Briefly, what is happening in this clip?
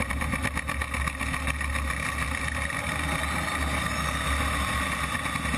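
RC model jet's turbine engine whining at high power, heard from a camera on the airframe, through the takeoff and climb-out.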